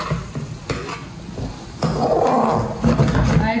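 Slotted metal spatula stirring and scraping corn kernels frying in a pan, with sizzling; it gets louder about halfway through.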